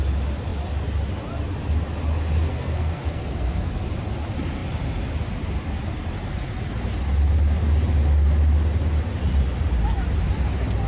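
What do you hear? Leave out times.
Road traffic alongside a city sidewalk.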